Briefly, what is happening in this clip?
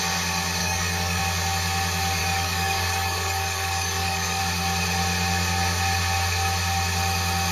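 Spindle motor of a CNC3018 converted to a lathe, running steadily as it spins the workpiece.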